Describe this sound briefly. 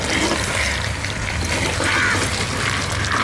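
Birds calling outdoors, a few short separate calls, over a steady low hum.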